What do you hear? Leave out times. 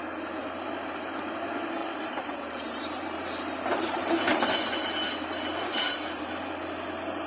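Tracked excavator's diesel engine running steadily while it digs.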